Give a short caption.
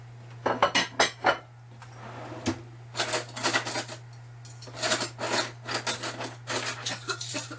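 Dishes and cutlery clinking and clattering in a kitchen, with a steady low hum underneath.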